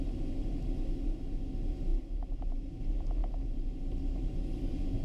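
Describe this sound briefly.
Boeing 777-200 taxiing with its engines at idle, heard inside the cabin as a steady low rumble with a constant hum.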